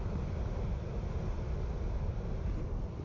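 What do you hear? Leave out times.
Bass boat under way with its Mercury four-stroke Pro XS outboard running steadily, heavy wind buffeting the microphone over a low rumble.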